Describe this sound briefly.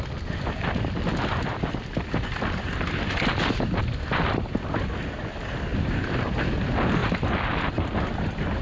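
Mountain bike descending a rough forest trail at race speed, heard from a camera mounted on the rider or bike: wind rush on the microphone over a constant rattle of tyres on dirt and rock, with many sharp knocks from impacts.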